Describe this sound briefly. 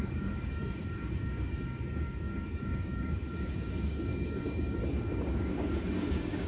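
Freight train cars rolling steadily through a grade crossing.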